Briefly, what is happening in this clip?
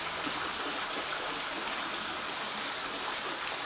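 Spring water trickling and dripping off a mossy rock overhang, a steady, even splashing.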